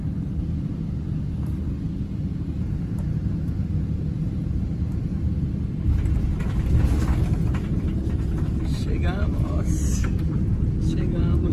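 Boeing 777 cabin noise from a window seat on landing: a steady low rumble of engines and airflow that turns louder and rougher about six seconds in, as the jet touches down and rolls along the runway.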